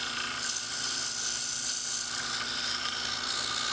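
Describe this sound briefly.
Coarse 60-grit sandpaper held against a wooden sphere spinning in a small lathe gives a continuous scratchy hiss over the lathe motor's steady whine.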